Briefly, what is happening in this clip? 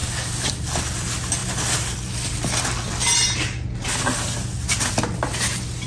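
Unpacking the metal parts of a rolling laptop stand: plastic wrapping rustling and crinkling, with scattered light clinks and knocks of the metal pieces and bagged hardware against each other and the cardboard box.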